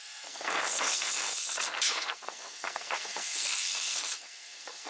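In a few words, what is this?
impact driver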